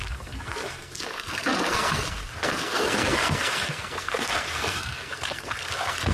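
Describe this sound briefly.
Water slapping and sloshing against the hull of a small fishing boat, with wind buffeting and scattered knocks.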